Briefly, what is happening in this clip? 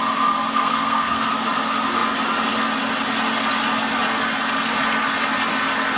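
CNC band saw cutting through a metal H-beam under coolant spray: a steady machine whine with a constant hum underneath.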